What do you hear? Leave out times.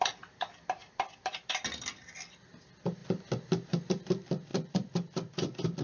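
Wire whisk clacking against a stainless steel bowl as it stirs hot caramelized honey into an egg-and-sugar batter.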